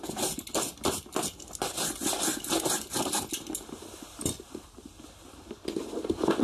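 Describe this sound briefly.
Shoe polishing: rapid brushing and rubbing strokes on a shoe, a dense run of short scrapes.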